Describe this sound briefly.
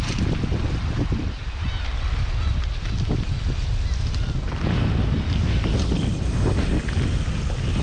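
Wind buffeting the microphone of an action camera, a heavy low rumble surging in gusts, over the wash of the sea.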